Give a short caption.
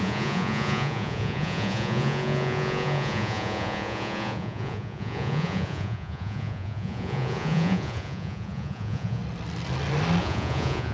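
Demolition derby cars' V8 engines revving hard, their pitch climbing and dropping again and again over a constant din.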